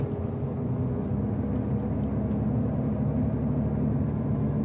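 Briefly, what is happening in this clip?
Acco garbage truck's diesel engine running steadily at road speed with tyre and road noise, heard inside the cab.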